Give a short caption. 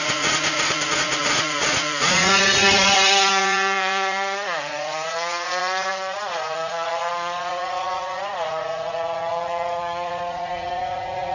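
Yamaha F1ZR 130 cc two-stroke drag-bike engine with an expansion-chamber exhaust. It first runs down in pitch as it slows.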